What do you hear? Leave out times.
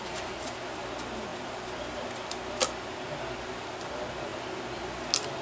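Metal parts of a model glow engine being handled as a cylinder is worked off the crankcase.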